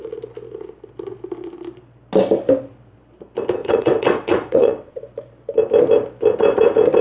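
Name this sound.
pouring liquid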